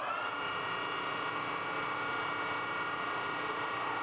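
Lodge & Shipley 21 x 80 heavy-duty engine lathe running its spindle: a whine that rises in pitch just after the start as the spindle comes up to speed, then holds steady.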